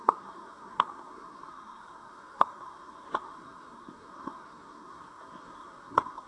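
Tennis ball impacts with a racket and the hard court: about six sharp pops, irregularly spaced a second or so apart, over a steady outdoor hiss.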